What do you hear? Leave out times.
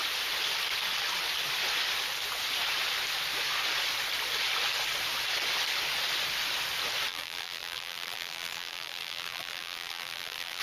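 Fast-flowing river: a steady rushing of water over its rippled current, with no breaks.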